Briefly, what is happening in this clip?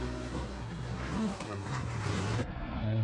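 Honda Talon 1000 side-by-side's parallel-twin engine under way, its note rising and falling as the throttle comes on and off.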